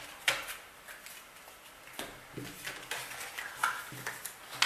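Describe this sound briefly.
Tarot cards being picked up and gathered into a stack on a cloth-covered table.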